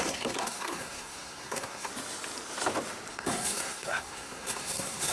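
Irregular crackling and a few sharp snaps, like rustling and footsteps in dry leaf litter and twigs.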